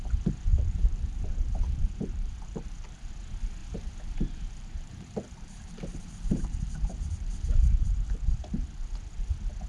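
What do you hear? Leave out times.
Wind rumbling on the microphone of a boat on open water, with small slaps of water against the hull scattered through it.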